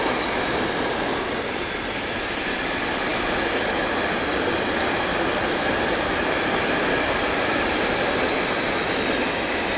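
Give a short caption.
Container freight train passing at speed: a steady noise of wagon wheels running on the rails.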